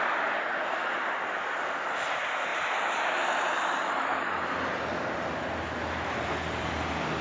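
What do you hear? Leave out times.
Airbus A321 jet engines running as the airliner rolls out after landing, a loud, steady roar that eases off gradually.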